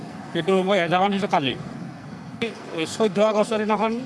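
A man talking in two phrases, with a steady background noise filling the pause between them.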